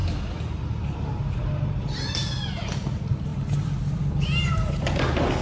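Kittens mewing: two short, high mews that fall in pitch, about one and a half seconds in and again about four seconds in. A brief scratchy noise follows near the end.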